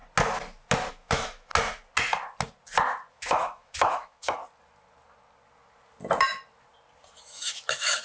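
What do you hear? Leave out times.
A Chinese cleaver chopping cucumber on a wooden cutting board.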